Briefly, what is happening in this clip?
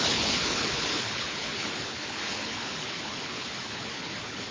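Wind blowing through leafy trees, the leaves rustling.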